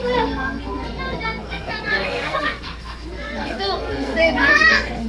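Several adults and small children talking at once in a crowded room, with one child's high-pitched voice rising above the chatter about four and a half seconds in.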